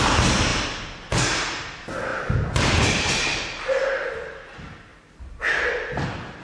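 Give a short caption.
Boxing gloves punching a double-end ball in quick combinations: a run of thuds and slaps, each trailing off in the room's echo, with short pauses between flurries.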